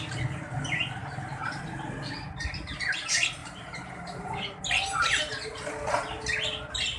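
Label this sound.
budgerigar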